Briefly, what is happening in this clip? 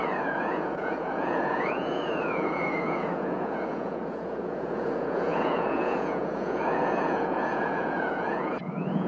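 Storm noise: a steady roar of heavy rain and wind, with the wind whistling in a high tone that wavers irregularly up and down.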